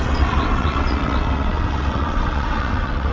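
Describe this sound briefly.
Distant Airbus A380 with four Engine Alliance GP7200 turbofans, moving on the runway: a steady deep jet rumble.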